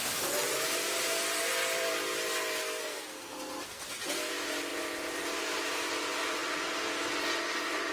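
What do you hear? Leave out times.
Nickel Plate Road 765, a 2-8-4 Berkshire steam locomotive, working with its passenger train.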